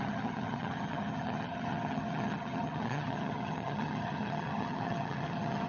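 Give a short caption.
New Holland FX28 forage harvester running as it chops maize, a loud steady machine sound with a constant whine.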